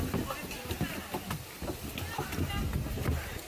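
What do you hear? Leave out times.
Footsteps climbing wooden stair treads, with scattered knocks and a steady low rumble on a handheld microphone.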